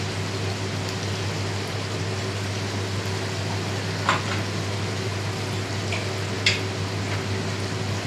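Diced chicken frying in oil in a wok, with a steady sizzle. Two short clicks come about halfway through and again a couple of seconds later.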